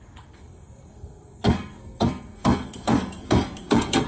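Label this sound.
metal knocking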